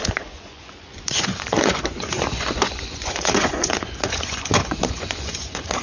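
Fishing tackle handled close up while re-rigging a catfish line: irregular small clicks and rustling as line is trimmed and the rig parts are worked by hand.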